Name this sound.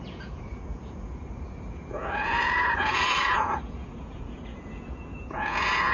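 kookaburra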